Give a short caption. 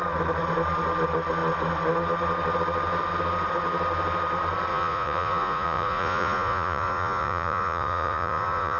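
Multirotor drone's electric motors and propellers, recorded on board: a steady loud whine and buzz whose pitch wavers slightly up and down as the drone hovers and drifts.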